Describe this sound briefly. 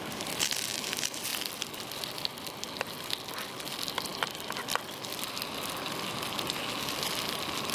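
Sliced potatoes and asparagus sizzling and crackling in a hot frying pan on a camp canister stove.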